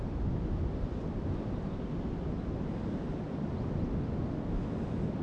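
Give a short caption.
Steady wind buffeting the microphone: a constant rushing rumble, heaviest in the low end, with no distinct events.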